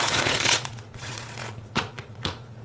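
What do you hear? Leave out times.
A deck of tarot cards being shuffled by hand.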